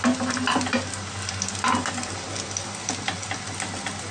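Potato patties (aloo tikki) shallow-frying in oil in a pan on low heat: a steady sizzle with sharp crackles and pops every half second or so.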